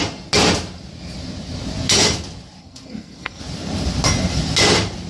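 A cleaver's flat blade whacking down on ginger root on a wooden chopping board to crush it. There are five sharp strikes: two close together at the start, one about two seconds in, and two near the end.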